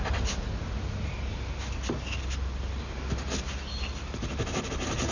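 Prismacolor coloured pencil scratching faintly across textured Canson Mi-Teintes paper in quick, short strokes, with a few light ticks of the lead on the paper, the clearest about two seconds in.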